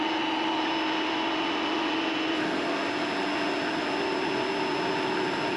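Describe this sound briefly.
Mini lathe running with a steady motor and gear whine.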